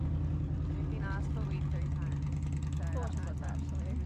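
An engine idling with a steady low hum, with faint voices over it.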